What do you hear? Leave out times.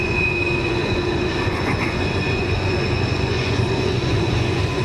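Freight train's steel wheels squealing as a string of coal hopper cars rolls by on a tight curve.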